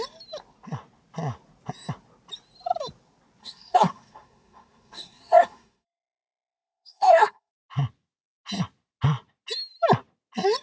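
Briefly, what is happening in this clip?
Dog grunting, whining and panting in a quick, irregular run of short sounds: low grunts mixed with brief whines that bend in pitch.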